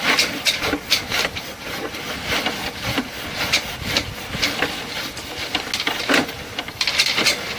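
Sewer inspection camera's push cable being fed by hand through the cleanout, with irregular clicks and rattles over a steady hiss.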